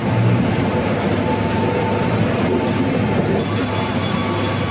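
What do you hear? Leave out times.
Sawmill machinery running, a steady dense mechanical din with whining tones, while a log is rolled onto the mill's carriage.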